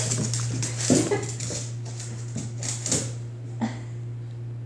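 Puppy and a larger dog at play on a tile floor: a knock at the start, then a few short, scattered dog noises, one with a brief rising squeak about a second in.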